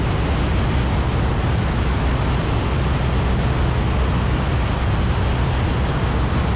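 Steady cabin drone of a Grumman AA-5 light aircraft in flight: a low, even engine hum under a constant hiss of airflow and engine noise.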